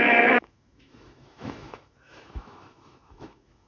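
Soundtrack of a short video playing on a phone: a steady, pitched sound with many overtones that lasts about a second and cuts off abruptly as the video is left. Then near quiet with a few faint taps.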